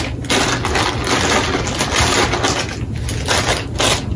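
Thin plastic bag crinkling in irregular bursts as it is opened and emptied, with small plastic miniatures tipping out onto the table.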